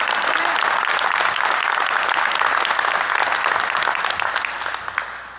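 An audience applauding: many people clapping steadily, then thinning out and dying away near the end.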